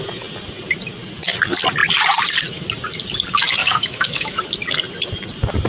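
Water splashing and dripping in a plastic tub as a toy dinosaur head is washed in it. The sound comes in a few irregular bursts, the loudest about one and a half seconds in.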